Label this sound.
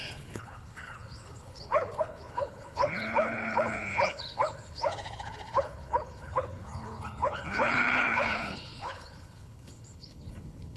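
sheep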